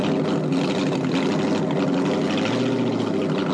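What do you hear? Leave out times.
Large open-exhaust inboard engine of a small speedboat running at low speed, a steady, loud engine note with even harmonics.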